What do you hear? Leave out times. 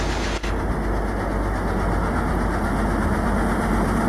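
ALCO WDM-3A diesel-electric locomotive, with its 16-cylinder ALCO 251 engine, working under load as it approaches with a steady low hum.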